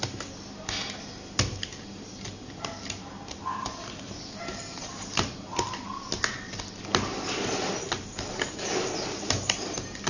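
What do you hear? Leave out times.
Plastic spoon stirring sticky slime of glue, laundry detergent and shaving foam in a bowl. It makes irregular clicks and taps against the bowl.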